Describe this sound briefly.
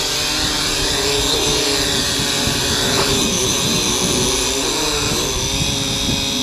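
SJRC S70W quadcopter's brushed motors and propellers whirring as it comes down and sets itself down on an automatic return-to-home landing.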